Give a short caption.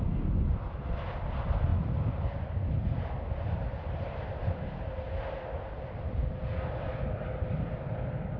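Boeing 787's Rolls-Royce Trent 1000 turbofans spooling up to takeoff power for the takeoff roll.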